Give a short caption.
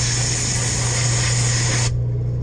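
Gravity-feed sandblaster gun blasting abrasive with compressed air.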